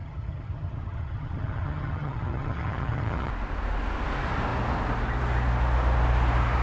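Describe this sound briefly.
A car passing close by.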